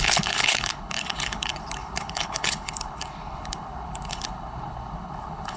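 Crinkling and rustling of plastic packaging being handled. The sharp crackles are thickest in the first second or so, then thin out to a few faint ticks.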